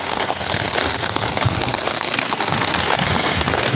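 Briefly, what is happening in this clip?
River water rushing steadily, heard as an even, unbroken hiss.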